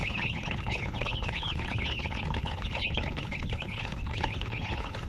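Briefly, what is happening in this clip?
A flock of young chicks peeping continuously, many short high chirps overlapping into a steady chorus.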